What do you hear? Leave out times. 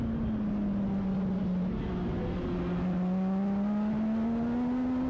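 Legend car's Yamaha motorcycle engine at racing speed, heard from inside the car.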